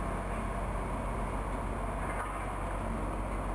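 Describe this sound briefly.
Hitachi Zaxis 250 LCN excavator's diesel engine running steadily as the machine works.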